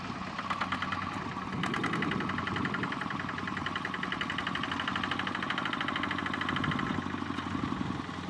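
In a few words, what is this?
tractor engine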